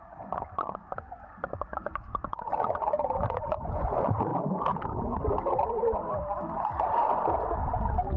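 Pool water heard through a submerged camera microphone: muffled gurgling and bubbling with scattered clicks. It grows louder and denser about three seconds in as the water is churned near the surface.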